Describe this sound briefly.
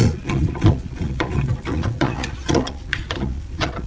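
Screws being turned in by hand with a screwdriver on a Grundfos central-heating pump in a gas combi boiler: irregular small clicks and scraping of metal on metal.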